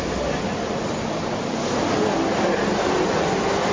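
A man's voice speaking indistinctly into a handheld microphone, over a steady low rumbling noise that is as loud as the voice.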